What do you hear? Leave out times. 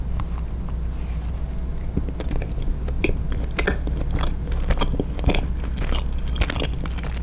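Close-miked chewing and biting of a chocolate-coated fondant chocolate cake.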